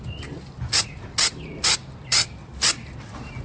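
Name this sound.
spray can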